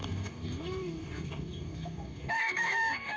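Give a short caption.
Domestic chickens in a coop: hens clucking.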